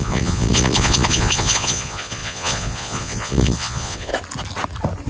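Dogs moving about close by, with a flurry of clicks and rustles about half a second in and scattered smaller clicks after.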